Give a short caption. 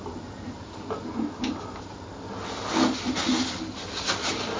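Mostly near silence while engine oil is poured from a plastic jug into the engine's filler.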